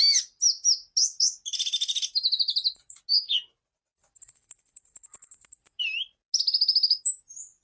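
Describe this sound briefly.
Male purple-throated sunbird (kolibri ninja) singing a long run of short, high-pitched, rapid chattering phrases with brief gaps between them, including two high buzzing trills.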